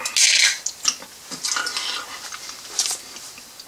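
A small plastic tub set down on a wooden tabletop with one short knock near the start, then faint chewing and small mouth noises while a piece of black garlic is eaten.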